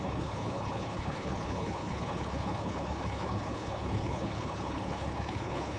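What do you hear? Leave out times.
Fire apparatus diesel engine idling steadily, a constant low rumble.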